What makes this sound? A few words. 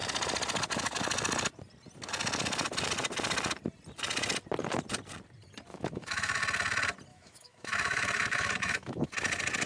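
hand saw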